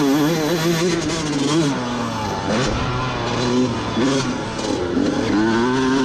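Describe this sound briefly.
Two-stroke Honda dirt bike engine being ridden hard, revving up and down.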